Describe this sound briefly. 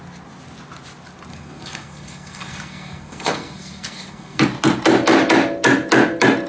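Rubber mallet tapping a cap onto a snowmobile's rear idler wheel to seat it.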